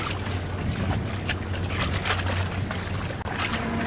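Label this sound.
ferry engine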